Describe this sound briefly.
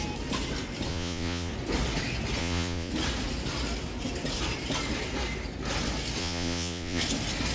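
Freight train of covered hopper wagons rolling past: a steady rumble of steel wheels on rail, with frequent clicks as the wheels run over the track.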